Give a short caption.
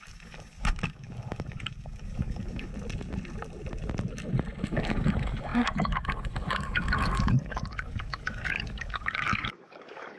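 Underwater sound picked up by a camera on a speargun during a dive: water gurgling and sloshing around the housing over a low rumble, with scattered clicks and knocks.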